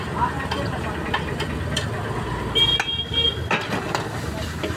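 A metal spatula scrapes and clanks against a large iron wok in repeated short strikes while noodles and vegetables sizzle in it. About three seconds in, a short high-pitched tone sounds for about a second.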